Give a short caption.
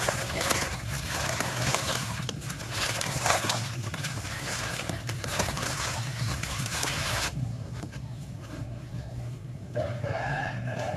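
A dry sand-cement ball crunching and crumbling as hands break it up, its grit pouring and trickling into water in a plastic tub.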